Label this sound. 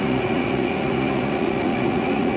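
CNC lathe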